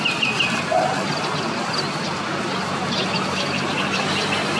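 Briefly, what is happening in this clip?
A bird calling.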